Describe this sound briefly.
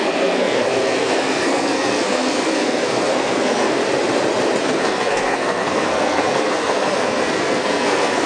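Freight train of open coal wagons rolling past at close range: a loud, steady noise of steel wheels running on the rails.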